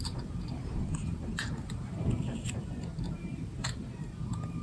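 Whittling knife blade cutting and levering at a wooden block: faint, with about five sharp clicks of the blade in the wood, the loudest about one and a half seconds in, as a small corner chip is worked out beside the carved nose.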